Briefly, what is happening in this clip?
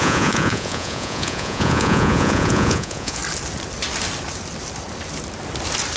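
A person blowing hard on a smouldering ember nested in a bundle of dried bracken to bring it to flame.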